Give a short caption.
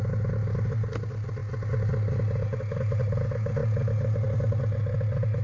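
Polaris three-cylinder two-stroke snowmobile engine idling steadily.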